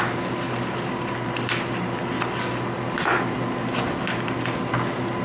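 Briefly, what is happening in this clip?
Sheet of origami paper crinkling and crackling as it is folded and creased by hand: a few scattered sharp crackles.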